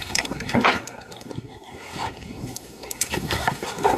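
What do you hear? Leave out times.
Irregular knocks and clicks of wood being poked and shoved around inside a wood-fired firebrick oven with a stick and a flat wooden board on a long pole.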